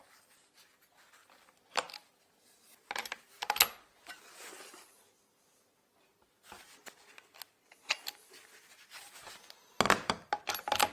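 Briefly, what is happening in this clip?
Sharp metal clicks and knocks as the side handle's brass air-hose quick coupling is snapped into and out of the angle grinder's gearhead.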